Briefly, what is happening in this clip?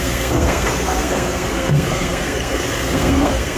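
2000 Matsuura ES-450 CNC vertical machining center running: a steady machine hum with several held tones.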